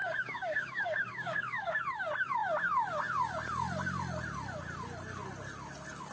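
Ambulance siren sounding a rapid repeating falling yelp, about three to four sweeps a second, with a vehicle engine swelling close by about four seconds in.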